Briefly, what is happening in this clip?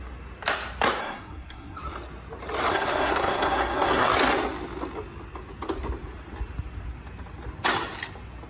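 Hard plastic toys knocking and clicking together a few times, with two longer stretches of a plastic toy truck rolling and rattling over a tiled floor.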